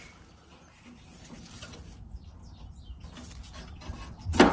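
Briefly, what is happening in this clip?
Hand tool working the cooling fan blades and sheet-metal radiator shroud of a tractor, to clear blades that had been hitting the shroud flange: light scraping and handling.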